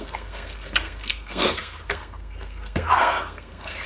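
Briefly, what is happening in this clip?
Close-miked eating: chewing, lip smacking and food squished between the fingers as rice is mixed and eaten by hand, in many irregular small clicks and smacks.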